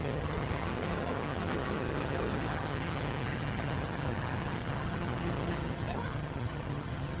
新農街二段209巷, Yangmei Dist., Taoyuan City - Railroad Crossing
Railroad Crossing, Traffic sound, The train runs through
Zoom H2n MS+XY